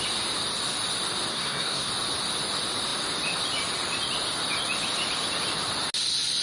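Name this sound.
insects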